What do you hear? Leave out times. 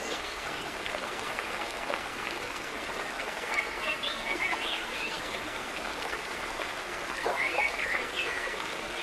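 Shallow woodland stream running over rocks, a steady rushing babble.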